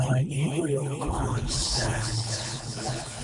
Speech > Solo speech
My echoing voice saying "I eat your kind of sadness for breakfast"
echo, speech, spoken, talk, vocal, voice